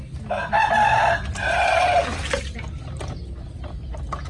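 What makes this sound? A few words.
rooster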